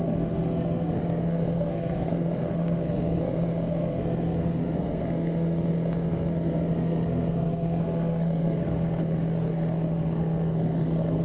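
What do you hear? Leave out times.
Renault Clio 172 Cup's 2.0-litre four-cylinder engine running hard at a steady pitch, loud inside the cabin over road and tyre noise.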